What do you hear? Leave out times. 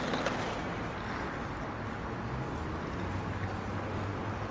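Skateboard on paving.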